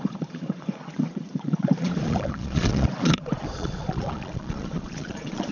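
River water splashing and sloshing close to the microphone as an angler wades, in irregular bursts, with a louder splash about three seconds in.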